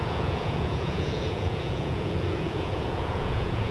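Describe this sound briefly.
Boeing 737-800's CFM56-7B jet engines running steadily as the airliner rolls out along the runway after landing, heard as an even noise with a heavy low rumble.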